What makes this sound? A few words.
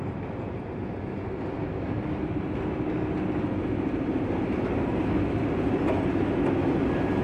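diesel locomotive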